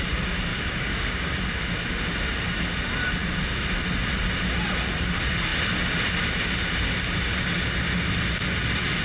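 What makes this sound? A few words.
surf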